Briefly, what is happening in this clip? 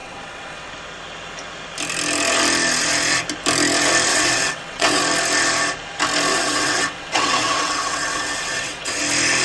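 Wood lathe turning an off-balance wood blank while a turning tool roughs it down, giving a loud, rough cutting noise. The noise breaks off in many short gaps as the tool leaves the wood.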